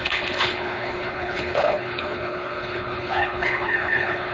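A rooster crowing in the background: a faint held call starts about three seconds in. Earlier, a few sharp clicks and one loud knock come from items being handled on the table.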